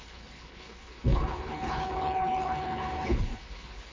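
A steady electric whine starts suddenly about a second in, holds for about two seconds and cuts off sharply. It fits an LS1 Camaro's in-tank fuel pump priming as the engine computer restarts at the end of a tune flash, with the engine off.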